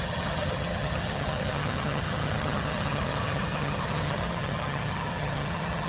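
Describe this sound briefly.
Kioti compact tractor's diesel engine running steadily while it handles a log on its pallet forks.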